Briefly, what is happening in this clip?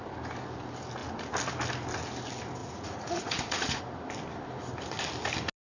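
A sheet of paper rustling and crinkling as it is handled, in a run of short crackles over a steady low hum.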